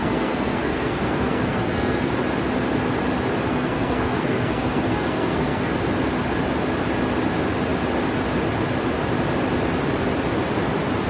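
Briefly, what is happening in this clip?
EF65 electric locomotive standing with its freight train, a steady hum running under the station noise.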